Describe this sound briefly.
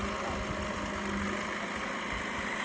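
Old Komatsu D31P bulldozer's diesel engine running steadily.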